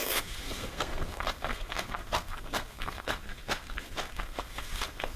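Close-miked chewing of a mouthful of crunchy bean sprouts and rice in spicy sauce: a brief rush of noise as the bite goes in, then a fast, irregular run of sharp crisp crunches.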